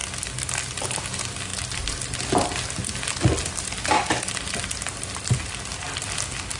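Rice and onion frying in bacon grease in a pan: a steady sizzle full of fine crackles, with a few light knocks.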